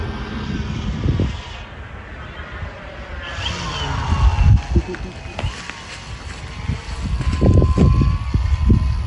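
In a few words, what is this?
RC airplane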